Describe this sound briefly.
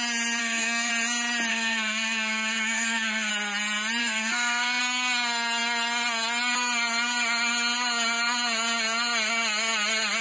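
High-speed rotary tool with a rubber abrasive wheel running steadily, polishing rust off a ratchet wrench's steel drive gear and head. Its whine sags and wavers in pitch at moments as the wheel is pressed into the metal.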